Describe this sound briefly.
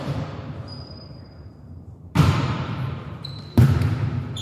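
A volleyball being struck during a rally in a gymnasium: four sharp slaps of hands and forearms on the ball.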